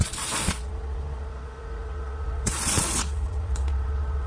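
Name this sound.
welding arc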